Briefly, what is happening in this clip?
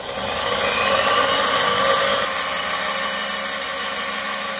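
A few light clicks.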